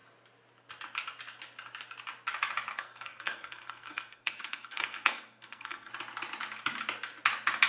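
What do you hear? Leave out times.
Fast typing on a Motospeed CK104 mechanical keyboard with Outemu Red linear switches.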